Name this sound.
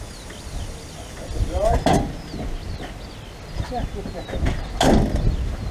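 knocks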